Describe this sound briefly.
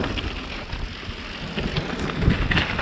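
Trek mountain bike rolling over wet, muddy singletrack and onto wet asphalt: wind buffeting the helmet-camera microphone over the rumble of the tyres, with scattered clicks and rattles from the bike.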